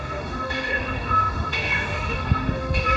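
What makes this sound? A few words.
locomotive bell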